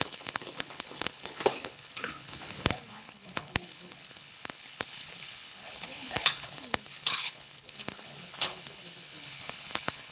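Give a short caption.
Rice vermicelli sizzling in a hot wok as it is fried, stirred and tossed with a metal spatula that scrapes and knocks against the wok. The hiss is steady, with frequent sharp scrapes and clicks, a few of them louder.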